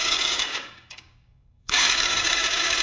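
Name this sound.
starter motor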